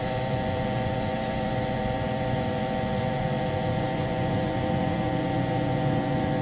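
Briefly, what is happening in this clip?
Airbus A350 cockpit noise in the climb: a steady hum with several constant tones and a faint whine that slowly rises in pitch.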